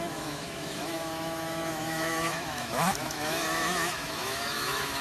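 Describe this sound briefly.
Several 50cc two-stroke motocross bikes revving as they ride past, their buzzing engines rising and falling in pitch and growing louder.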